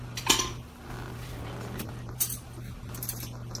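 A spoon knocking and scraping in a plastic Vitamix blender jar of thick blended food scraps: one sharp knock about half a second in, then a few lighter clicks, over a steady low hum.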